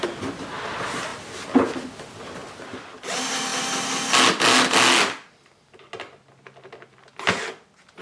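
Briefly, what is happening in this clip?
Cordless drill-driver driving screws into the moulded plastic side of a cool box, running in many short bursts that start and stop, some with a rising whine.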